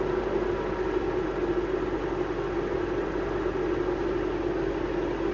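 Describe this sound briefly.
BMW 7 Series E66 engine idling steadily, with the air conditioning switched on high for refrigerant charging.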